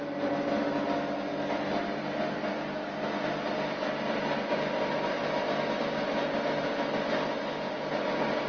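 Cashew nut powder grinding machine running, its electric motor and grinding rotor giving a steady hum with a few held tones.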